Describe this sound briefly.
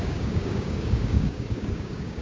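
Steady low rushing of wind buffeting the microphone.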